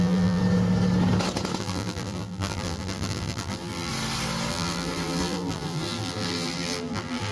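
Drag-racing car engines at the start line of a drag strip: a loud, steady engine drone that breaks off a little under one and a half seconds in, followed by rougher, crackling engine and exhaust noise as the cars pull away and run down the track.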